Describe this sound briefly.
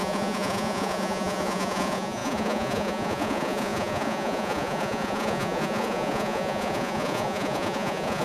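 Juaristi TS 1 CNC horizontal machining centre running under power: a steady mechanical hum.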